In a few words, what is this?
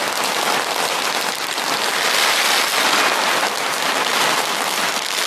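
firecrackers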